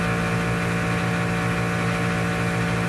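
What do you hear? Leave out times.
Steady machine hum made of several steady tones, unchanging throughout.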